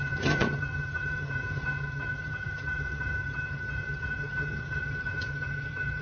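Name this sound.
crossing bell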